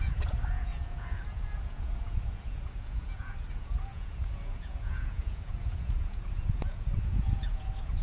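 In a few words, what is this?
wind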